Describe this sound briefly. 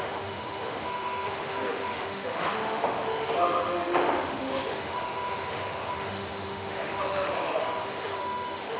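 Fir-wood panels being handled.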